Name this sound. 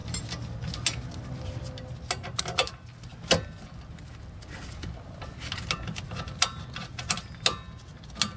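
ratchet wrench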